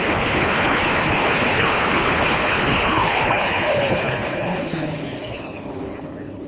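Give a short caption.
Turbocharger core spun by compressed air on a high-speed balancing rig: a loud steady rush of air with a high whine.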